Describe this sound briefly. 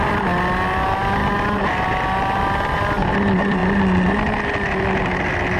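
Modena KZ 125 two-stroke shifter kart engine at racing speed. Its pitch climbs in runs of short rising steps as it goes up through the gears.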